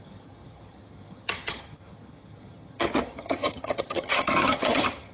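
Light clicks and taps of small objects handled on a work table: a pair of sharp clicks about a second in, then a quick run of clicks and taps lasting about two seconds as a small metal nail-art tool is picked up.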